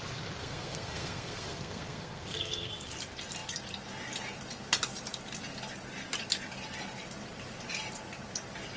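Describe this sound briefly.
Batter-coated boiled eggs deep-frying in hot oil: a steady sizzle with scattered sharp pops and crackles.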